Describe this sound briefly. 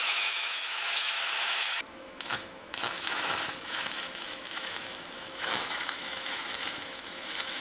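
Steel fabrication noise in several loud stretches that start and stop abruptly: electric arc welding on steel, and a hand-held angle grinder grinding steel.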